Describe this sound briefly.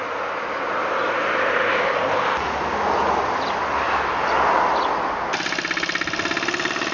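Outdoor ambience with a high steady buzz and a few bird chirps.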